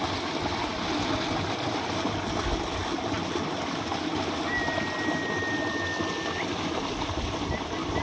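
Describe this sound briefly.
Steady rush of running water. Over it a bird calls.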